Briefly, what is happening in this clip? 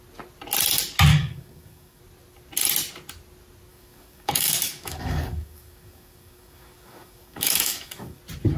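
Ratchet wrench clicking in short bursts as it tightens the low-reverse band adjuster of a Mopar 904 automatic transmission toward 72 inch-pounds.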